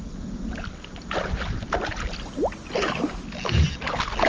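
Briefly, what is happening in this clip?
A hooked chain pickerel thrashing and splashing at the surface beside a kayak.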